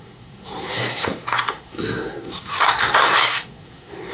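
Cardboard packaging being handled: scraping and rustling as the white paper insert tray is lifted out of the box, in several short bursts with a few clicks, loudest about three seconds in.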